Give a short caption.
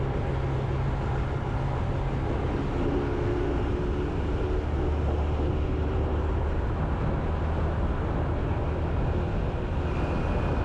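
Motorbike engine running steadily while riding, with wind and road noise.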